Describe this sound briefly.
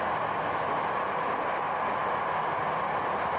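Jakarta MRT train running through the tunnel, heard from inside the carriage: a steady, even rumble and hiss of wheels on rail, with a faint low hum underneath.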